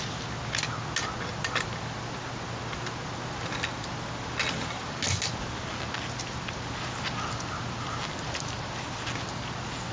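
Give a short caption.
Scattered metallic clinks and knocks of a copper pipe and brass fittings being handled and worked loose.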